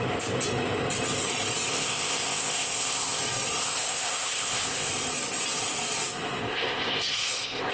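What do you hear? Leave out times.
Electric bar-bending machine running as its turning die bends a square steel bar into a scroll, with a steady hum under a harsh scraping and grinding of steel on steel.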